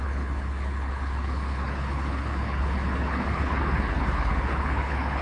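Steady low background hum with a faint even hiss: room tone, with no distinct event.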